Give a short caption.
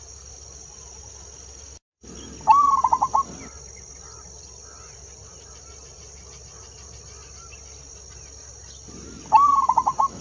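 Zebra dove (perkutut) singing.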